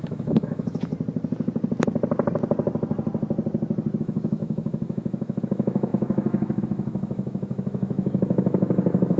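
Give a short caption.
Firefighting helicopter flying overhead.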